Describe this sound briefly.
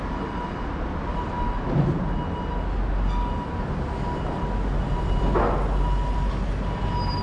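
Street traffic on a city road.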